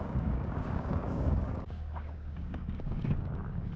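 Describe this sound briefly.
A GMC pickup truck driving slowly over packed snow, its engine running at a low, steady note with the noise of its tyres on the snow.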